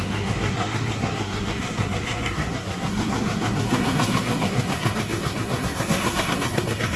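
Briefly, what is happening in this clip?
ALCO WDG3A diesel locomotive's turbocharged 16-cylinder engine working hard under load, heard from the train behind it, with a rapid, steady chugging exhaust.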